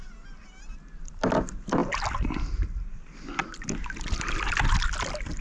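Water splashing and sloshing against a fishing kayak, with sharp knocks and clatter on the hull and gear, starting about one and a half seconds in, while a squid is fought and grabbed at the side of the boat.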